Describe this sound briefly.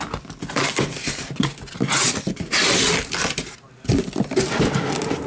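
Packing tape being cut and torn off a cardboard shipping case, and the cardboard rustling and scraping as the case is opened. The bursts of tearing and rubbing are irregular and keep coming throughout.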